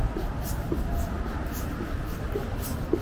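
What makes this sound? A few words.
footsteps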